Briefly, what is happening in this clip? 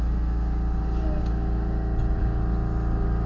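Shinano Railway SR1 series electric train's traction equipment coming on as it pulls away from a station: a loud low hum with steady electric tones sets in suddenly and holds.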